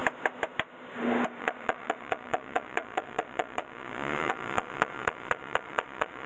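Magnetic contactor being tapped with a tool in a quick even series of sharp knocks, about four a second. It is being struck to free an armature that sticks and will not pull in after the machine sat unused for six months.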